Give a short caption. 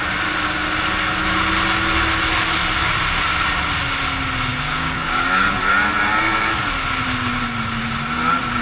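Ski-Doo snowmobile engine running along a trail.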